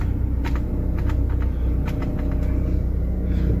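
Hummer H3 engine idling steadily, heard from inside the cabin, with a few light clicks from the climate-control knob being turned. The air conditioning is switched on but does not engage, so no compressor kicks in.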